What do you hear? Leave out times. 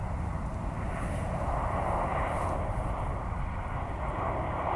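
Jet airliner engines running loud and steady, with a rumble and a rush of noise.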